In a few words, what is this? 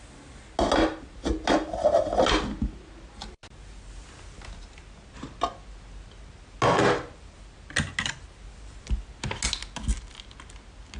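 wax beads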